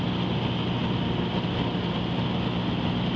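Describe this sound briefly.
Light aircraft's engine and propeller droning steadily, heard inside the cabin: a constant low hum under an even rush of air noise.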